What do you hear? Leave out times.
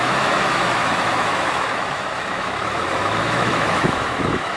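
Tractor engine running steadily under load.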